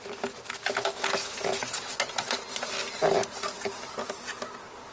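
Small metal clicks, ticks and clinks as a mountain bike's rear disc brake pads and caliper are handled, with a few short buzzing rattles among them.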